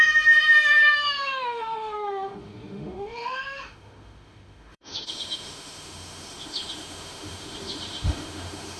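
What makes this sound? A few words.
pet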